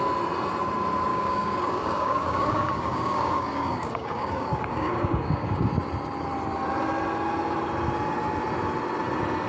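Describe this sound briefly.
Sur-Ron X electric dirt bike's motor and primary belt drive whining while riding, a steady tone whose pitch rises and falls with speed, over wind and tyre rumble.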